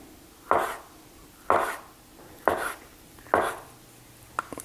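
Chef's knife slicing an avocado on a wooden cutting board: four sharp knocks of the blade on the board, about a second apart, then a few lighter taps near the end.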